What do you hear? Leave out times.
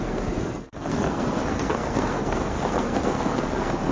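Many quad roller skates rolling on a hard sport-court floor, giving a steady, even rumble of wheels.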